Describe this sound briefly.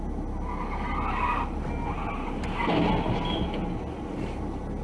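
Car cabin heard through a dashcam: steady engine and road noise.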